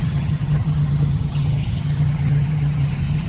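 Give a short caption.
Steady low rumble of outdoor background noise.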